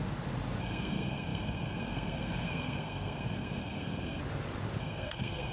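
Steady low outdoor rumble with two sharp clicks about half a second apart near the end.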